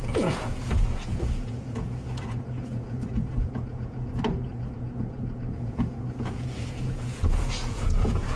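Handling and movement noise from under a kitchen sink: scattered knocks and bumps against the cabinet, over a steady low hum.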